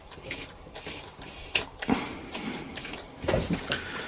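Scattered light clicks and taps from a Singer 201K sewing machine's needle-bar mechanism being turned over by hand while it is oiled, the dry linkage working in fresh oil; a few louder knocks come about two seconds and three and a half seconds in.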